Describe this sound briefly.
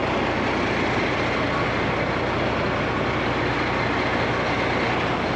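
Diesel semi-truck engine idling, a steady loud rumble under a wide hiss.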